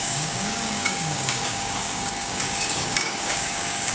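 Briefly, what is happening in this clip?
Insulin syringe assembly machine running.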